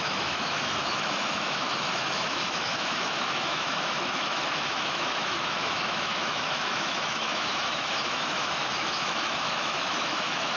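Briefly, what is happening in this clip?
Shallow river water running over a rocky riffle: a steady, even rush.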